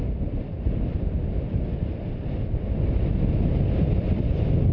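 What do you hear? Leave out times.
Rushing airflow on the microphone of an action camera carried by a paraglider in flight: a loud, steady, low rumble of wind.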